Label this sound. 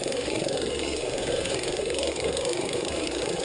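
go-kart engine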